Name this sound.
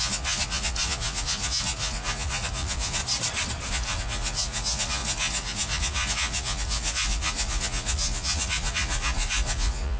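air blower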